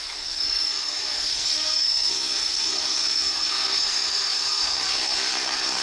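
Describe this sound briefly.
Align T-Rex 500 flybarless electric RC helicopter hovering: a steady high whine from its motor and drive, over the whoosh of the spinning rotors, wavering a little in pitch.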